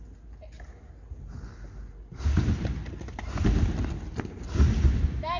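A gymnast's running footsteps thudding on a padded gymnastics runway, starting about two and a half seconds in and coming several to the second. This is the approach run to the trampoline for a double front somersault.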